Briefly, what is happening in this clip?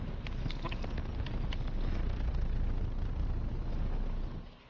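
American Standard Gold Series central air conditioner condensing unit running, its fan's discharge air buffeting the microphone with a loud rushing over the hum of the scroll compressor.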